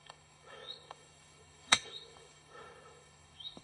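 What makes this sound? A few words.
golf club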